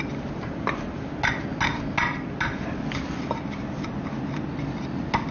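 IKEA Hönefoss hexagonal glass mirror tiles clicking and tapping as they are handled and pressed together: a string of sharp, light knocks, most of them between a half and three and a half seconds in, a few more near the end.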